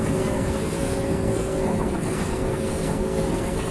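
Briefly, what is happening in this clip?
Motorboat engine running under way.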